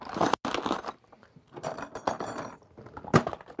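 A brown paper bag of screws crinkling and rustling as it is handled into a plastic tool box, with light clinks of fasteners and a couple of sharp knocks.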